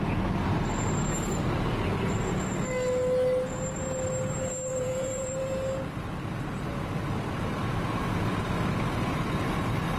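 Fire engines' diesel engines running as the trucks drive past one after another. A steady horn tone sounds about two and a half seconds in and holds for about three seconds.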